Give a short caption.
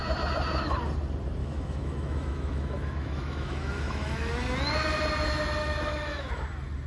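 Model boat's twin brushless outrunner motors driving water jets, whining up in pitch, holding and dropping back in three throttle bursts.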